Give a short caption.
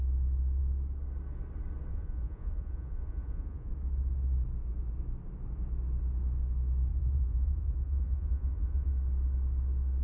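Road noise from inside a moving car: a steady low rumble of engine and tyres, easing slightly at times as the car slows.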